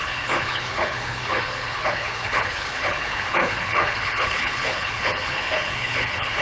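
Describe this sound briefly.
Small steam tank locomotive, built at Brighton Works in 1875, hissing steadily as steam escapes around it.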